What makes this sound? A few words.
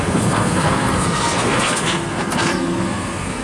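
excavator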